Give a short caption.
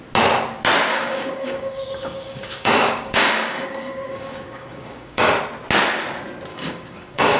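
Ball-peen hammer striking a square steel bar to tap a groove into sheet steel clamped in a bead-forming jig, each blow ringing briefly.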